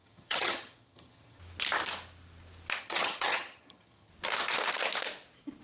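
A group of people clapping on cue in short, slightly ragged bursts of one or two claps, with a longer run of scattered claps near the end.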